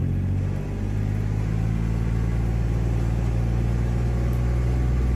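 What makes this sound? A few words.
engine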